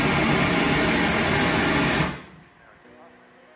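Pink noise from the Midas M32R's generator played through a stage monitor loudspeaker as a test signal for measuring and equalizing it: a steady, even hiss that cuts off suddenly a little over one and a half seconds in.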